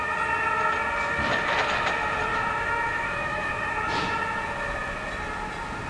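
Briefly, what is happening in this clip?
Synchrotrain prototype rail vehicle running along the track: a steady high-pitched whine made of several held tones.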